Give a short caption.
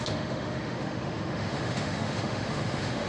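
Steady noise of a fishing boat's engine and deck machinery running.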